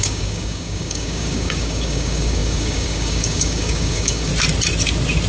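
A few light, sharp clicks and taps from hands handling a fishing pole: two close together at the start, then fainter scattered ones.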